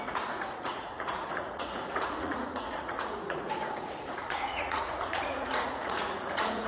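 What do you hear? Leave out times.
Table tennis ball in a continuous practice rally: a steady run of sharp clicks as the celluloid ball strikes the rubber-faced rackets and bounces on the table top.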